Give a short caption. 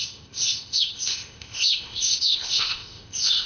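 House sparrow nestlings close to fledging, chirping over and over from the nest.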